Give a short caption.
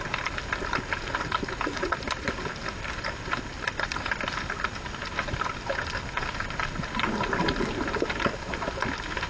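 Underwater sound picked up by a GoPro Hero 3 Black in its waterproof housing: a muffled water hiss scattered with sharp crackling clicks.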